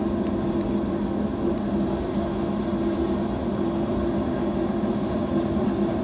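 Freight cars of a manifest train rolling past on the rails: a steady rumble with a low hum running through it.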